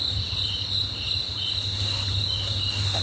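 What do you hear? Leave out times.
Crickets chirring faintly at night: one steady high trill.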